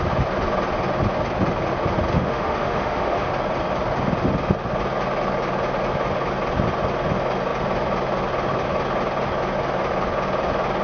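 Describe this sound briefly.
Steady drone of heavy construction machinery engines running.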